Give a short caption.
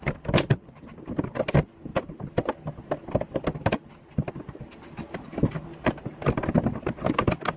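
Irregular clicks, knocks and rattles of hard plastic and sheet-metal parts as a car door latch and its handle cable are worked back into the inner door shell.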